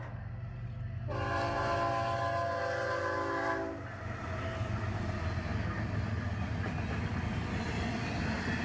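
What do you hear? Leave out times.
Florida East Coast Railway GE ES44C4 diesel locomotive's air horn sounding the grade-crossing signal as the train approaches: long, long, short, long, the last blast the loudest.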